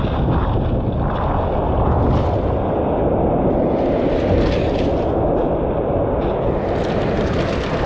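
Loud, steady rumble of wind on the microphone mixed with the surf of a rough sea, with no break or single event standing out.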